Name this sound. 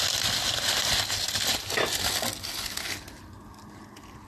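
stones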